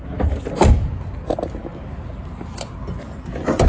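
Car door clunks on a 1989 BMW 316i: a door shut with a sharp clunk about a second in, the loudest sound, and another door-latch clunk near the end, with light clicks of handling between.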